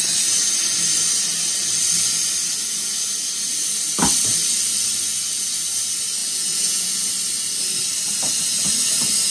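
A steady hiss with one sharp click about four seconds in, heard during a dental tooth extraction.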